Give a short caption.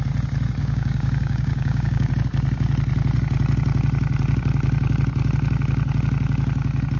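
Custom Harley-Davidson V-Rod Muscle's liquid-cooled V-twin idling steadily through an Akrapovič exhaust, freshly started.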